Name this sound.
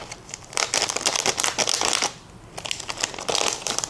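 plastic bag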